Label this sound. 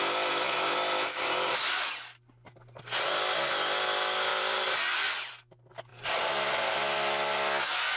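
hammer drill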